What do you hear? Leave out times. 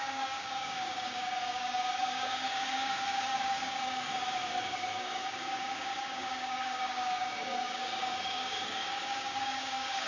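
Small indoor RC model plane's motor whining steadily in flight.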